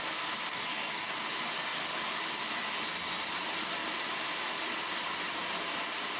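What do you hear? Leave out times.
Electric drill motor of an ER20 collet milling fixture running an end mill through aluminium bar. A steady, loud, high motor whine mixes with cutting noise, and the whine's pitch wavers down and back up a few times as the cut goes on.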